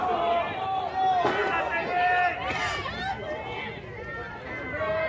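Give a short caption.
Lucha libre crowd shouting and chattering, many voices overlapping.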